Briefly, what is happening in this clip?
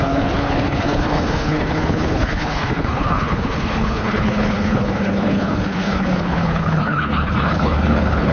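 Rotax two-stroke kart engine running hard, its pitch rising as it accelerates and falling as it slows, again and again without a break.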